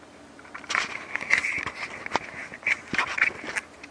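Scratchy scraping and sharp clicks of hands working the jammed, extended lens barrel of a Canon PowerShot S100 compact camera, close to the microphone; the lens is stuck out after the camera was dropped in a fall and shows a lens error.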